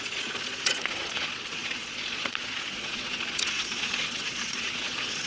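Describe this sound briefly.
Mountain bike tyres rolling slowly over a dirt and gravel trail, a steady crackling hiss.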